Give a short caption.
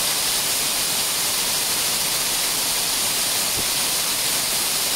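Waterfall: an even, unbroken rush of falling water, heavy on the hiss.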